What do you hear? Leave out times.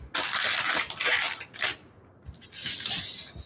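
Wrapped Topps trading card packs rustling and crinkling in several bursts as they are handled and stacked on a table.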